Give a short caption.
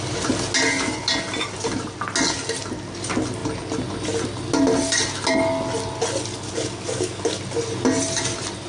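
Slotted metal spatula stirring a thick masala in a steel pot, scraping and clinking irregularly against the pot, with the masala sizzling underneath.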